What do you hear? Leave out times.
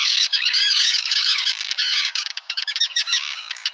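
Common tern colony calling.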